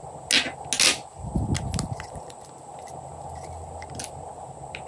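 Small plastic caps of toy lipstick-shaped clay containers clicking as they are pulled off and handled. There are two sharp snaps about half a second apart just after the start, then a few lighter clicks.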